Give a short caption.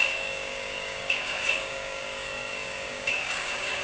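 Pressure washer motor running steadily with a high whine while its spray gun jets water onto muddy pigs and the concrete floor.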